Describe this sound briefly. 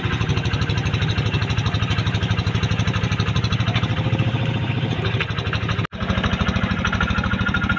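Two-wheel hand tractor's single-cylinder diesel engine running steadily under load as it pulls a moldboard plough through paddy mud.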